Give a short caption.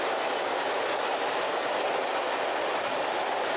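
Long ČD Cargo freight train of hopper wagons, hauled by electric locomotive 163.030, rolling past close by.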